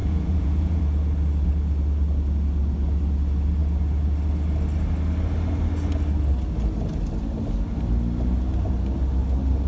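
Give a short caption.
Engine and road drone of a moving vehicle, heard from on board: a steady low rumble with engine tones that drift up and down in pitch.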